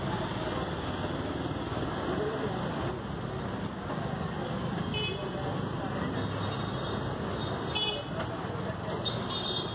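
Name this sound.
traffic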